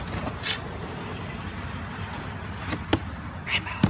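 Cardboard box being cut open with a knife: short scratchy rasps of the blade through packing tape and cardboard, one about a second in and one near the end, and two sharp knocks, over a steady low rumble.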